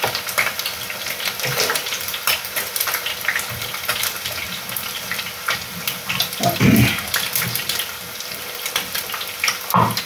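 Hand-held knife cutting vegetables, giving small irregular clicks and crackles over a faint steady hiss from the stove. A brief louder low sound comes about six and a half seconds in.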